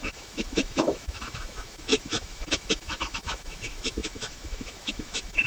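Graphite pencil scratching on paper in short shading strokes, two or three a second, picked up close by an ASMR microphone.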